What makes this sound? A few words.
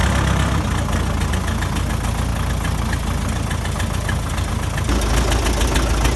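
backhoe engine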